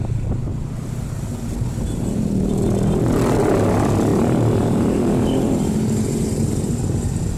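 Motor scooter engines running in slow road traffic, with a low wind rumble on the microphone. From about three seconds in, an engine hum with several steady pitches grows louder for a few seconds, then eases.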